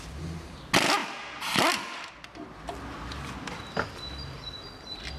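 Impact wrench hammering on the crankshaft pulley bolt in two short bursts, a little under a second apart, breaking the bolt loose. A lighter knock follows a couple of seconds later.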